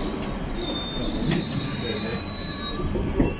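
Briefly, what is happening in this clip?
London Underground Northern line 1995-stock train with a high, steady wheel squeal over the low rumble of the train running through the station.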